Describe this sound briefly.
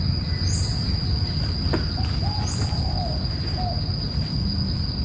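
Forest ambience: an insect's steady high-pitched drone.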